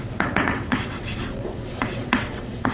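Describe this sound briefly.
Chalk tapping and scratching on a blackboard as symbols are written: about nine short, sharp taps at irregular intervals.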